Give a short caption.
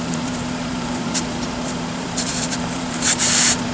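Newsprint pages of a Silver Age comic book rustling as they are handled and turned.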